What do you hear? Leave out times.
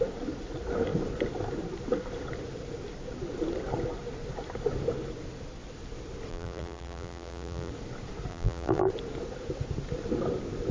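Muffled underwater sound from a snorkeler's camera held under water: low sloshing and gurgling of moving water with scattered dull thumps.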